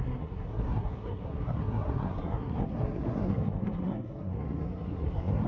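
Wind rushing over the microphone of a pilot-mounted camera in paraglider flight, a loud, steady, deep rush of airflow.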